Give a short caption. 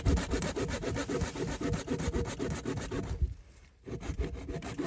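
Hand saw cutting through wood in quick back-and-forth strokes.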